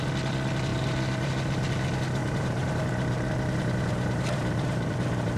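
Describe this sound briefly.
Gyrocopter's engine and propeller running steadily at low power.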